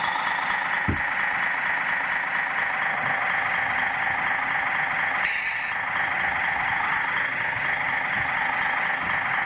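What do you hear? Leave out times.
Radio-controlled model heavy-duty tractor truck running steadily, a continuous engine-like hum with a strong high whine.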